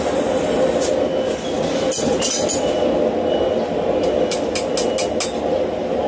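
Hand hammer striking red-hot steel held in tongs on an anvil: a few separate blows, then a quick run of about five strikes around four and a half seconds in, and two more near the end. A steady hum runs underneath.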